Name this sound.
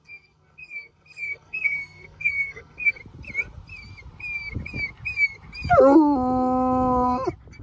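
dog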